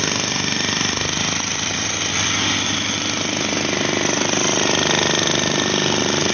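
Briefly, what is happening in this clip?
Two corded DeWalt electric demolition hammers breaking up concrete at the same time: steady, unbroken hammering of the chisel bits into the slab.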